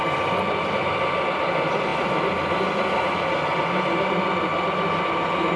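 Steady mechanical running noise with a constant high whine, over the even background din of a large hall.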